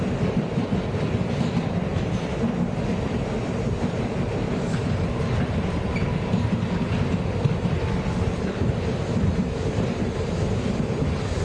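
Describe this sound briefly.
New York City subway train running at speed, heard from inside the car at the front window: a steady rumble of wheels on rail with occasional clicks over the track.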